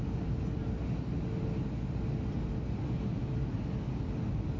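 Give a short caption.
Cabin noise inside an Airbus A321neo airliner during its descent: a steady rumble of airflow and engines, with a steady mid-pitched hum running through it.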